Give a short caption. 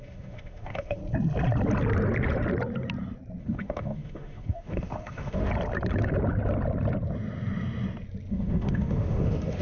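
Scuba diver breathing through a regulator, heard underwater.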